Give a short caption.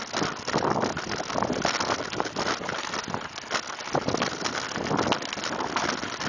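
Mountain bike ridden fast over a rough dirt forest trail: tyres running on dirt and roots, and the bike clattering and rattling over bumps, with wind noise on the microphone.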